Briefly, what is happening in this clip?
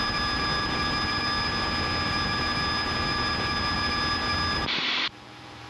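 Piper Cherokee's engine and propeller droning steadily in flight, heard in the cabin.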